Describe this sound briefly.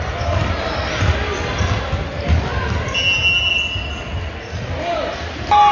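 Basketball game in a large, echoing gym: a basketball bouncing on a hardwood floor amid overlapping background voices from players and spectators.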